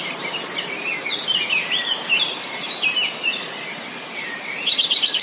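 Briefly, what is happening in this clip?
Wild birds calling over a faint outdoor background.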